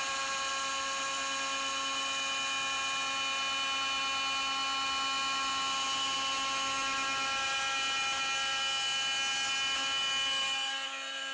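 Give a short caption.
Proxxon MF 70 mini milling machine running under CNC control.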